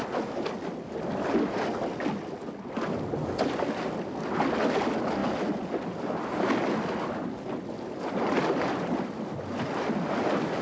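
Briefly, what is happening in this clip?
Water splashing and churning in repeated surges as a great white shark thrashes at the surface.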